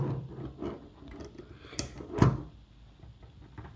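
Ethernet patch cables being handled and their plastic RJ45 plugs pushed into a network switch: a few scattered clicks and knocks, the sharpest about two seconds in, followed by a duller knock.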